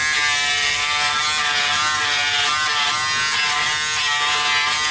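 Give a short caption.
Braun Series 5 5018s electric shaver running as it is drawn over the neck and jaw: a steady buzz whose pitch wavers slightly as the head moves over the skin, with a hiss above it.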